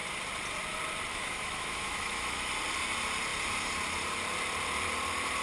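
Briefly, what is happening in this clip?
Racing kart's engine running at speed, heard on board through a helmet camera.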